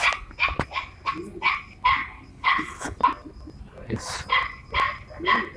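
A dog yapping repeatedly in the background, about three short yaps a second.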